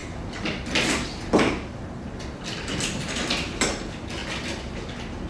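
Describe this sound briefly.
Crossover Symmetry resistance bands and their clips being handled and swapped at the wall anchor: a string of short rustles and clacks.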